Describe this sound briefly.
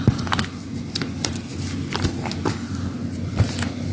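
Plastic pocket pages of a trading-card binder crinkling and clicking as the binder is handled and its pages turned: a string of short rustles and taps.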